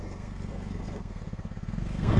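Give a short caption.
Motorcycle engine running at low revs on a rough off-road track.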